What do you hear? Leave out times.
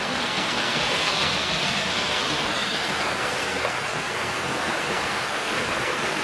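Hornby model train running on the layout's track.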